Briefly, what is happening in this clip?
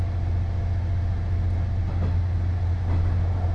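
KiHa 48 500-series diesel railcar running, its diesel engine giving a steady low hum throughout.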